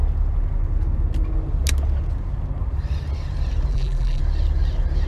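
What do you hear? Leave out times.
Charter boat's engine running with a steady low rumble.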